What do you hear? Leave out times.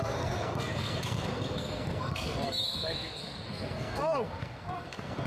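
Basketball dribbled and bouncing on a hardwood gym floor, with indistinct spectator chatter echoing in the large hall and a few short high squeaks of sneakers on the court.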